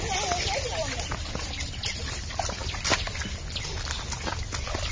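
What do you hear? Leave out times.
Water sloshing and trickling around men wading through a pond as they drag a fishing net, with faint, distant voices calling now and then over a steady outdoor hiss.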